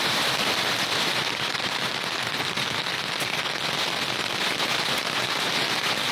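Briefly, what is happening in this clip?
Steady rain falling: an even, dense patter of drops on wet ground.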